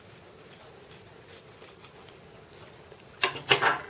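Blunt scissors snipping through a thick bundle of wool yarn: faint, scattered snips and rustles, then two louder, short cutting and handling noises near the end.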